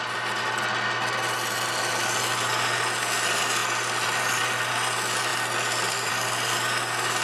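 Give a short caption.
Benchtop drill press running with a sanding drum in its chuck, grinding the edge of a hole in a sheet-metal plate to widen it.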